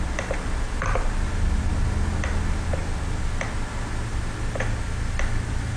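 Computer mouse buttons and keyboard keys clicking: about ten short, sharp clicks at irregular spacing, some in quick pairs, over a faint steady low hum.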